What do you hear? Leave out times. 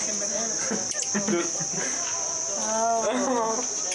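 Crickets trilling in a continuous, steady high-pitched night chorus, with a few voices over it.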